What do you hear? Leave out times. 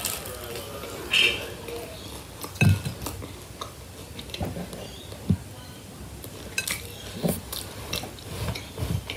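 A child chewing food close to the microphone.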